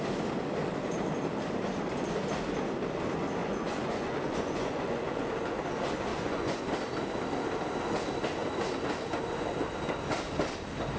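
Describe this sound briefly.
NYC Subway garbage work train, silver subway cars hauling refuse flat cars, rolling past on an elevated line: a steady rumble of steel wheels with clickety-clack over the rail joints and faint high wheel squeal.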